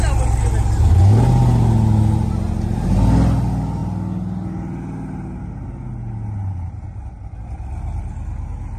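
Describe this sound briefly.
Ram TRX's supercharged 6.2-litre Hemi V8 idling with a steady low rumble, blipped a little now and then.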